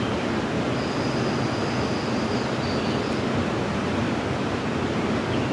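Steady rushing of a flowing river. About half a second in, a bird gives one long, thin, high note lasting about two and a half seconds.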